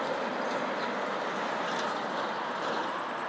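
Semi tractor-trailer driving past on a multi-lane road: a steady rush of tyre and engine noise that slowly fades as the truck moves away.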